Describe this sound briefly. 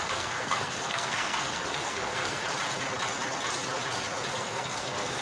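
Motor-driven sugarcane crushing machine running steadily, its rollers and gears turning with an even mechanical whirr.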